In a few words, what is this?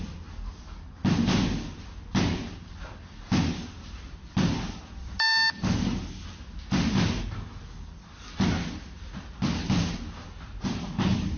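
punching bag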